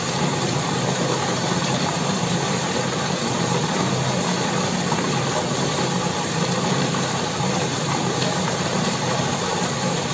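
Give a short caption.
Steady fizzing hiss of air bubbles streaming up through the water column of a DIY bubble-wall fountain, fed through an air stone, with the even hum of the air pump underneath.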